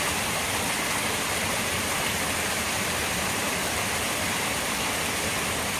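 River water rushing steadily over a low concrete causeway and churning into foamy white water below it.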